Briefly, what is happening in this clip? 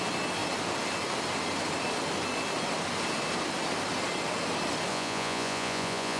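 Steady machine noise of a poultry slaughter line running, its conveyor and feather-removal machinery going at once, with a faint steady high whine over it.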